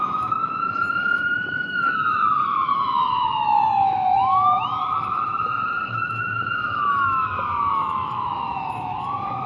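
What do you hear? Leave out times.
Emergency vehicle siren wailing.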